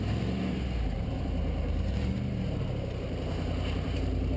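Rock-crawler buggy's engine revving under load as it climbs a boulder step, its pitch rising and falling a few times and then holding steadier.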